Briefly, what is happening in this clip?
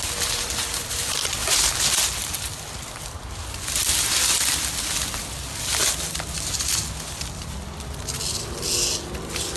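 Dry brush and twigs rustling and snapping in irregular crackles as someone pushes through a thicket.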